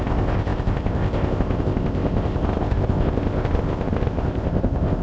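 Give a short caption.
Bell UH-1 Huey helicopter in low-level flight, heard from inside its open-doored cabin: the rapid, steady beat of the two-bladed main rotor over a loud, even rush of engine and air noise.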